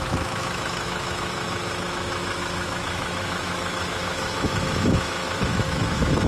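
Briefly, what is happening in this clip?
ARBOS P5115 tractor's Kohler diesel engine idling steadily.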